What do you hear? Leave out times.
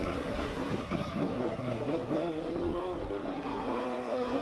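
Car engine accelerating hard, its pitch rising again and again.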